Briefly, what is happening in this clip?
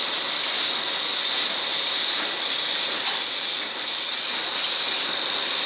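Ryobi 520 sheetfed offset printing press running.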